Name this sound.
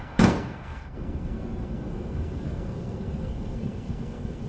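door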